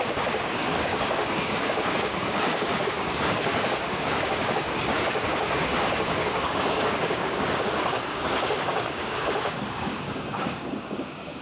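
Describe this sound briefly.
An EF510 electric locomotive hauling a long container freight train passes at speed.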